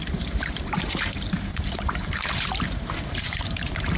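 Footsteps in wet, melting slush: a few wet, crunchy steps with small crackles between them.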